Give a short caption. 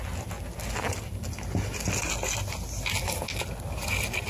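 A small pet rodent burrowing in loose wood-shaving and paper bedding: irregular rustling and crunching of the shavings.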